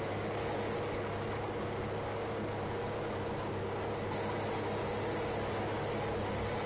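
John Deere 540E log skidder's diesel engine running steadily, a constant low hum, heard from inside the operator's cab.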